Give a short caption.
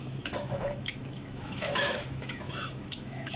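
People eating noodles: slurping and chewing.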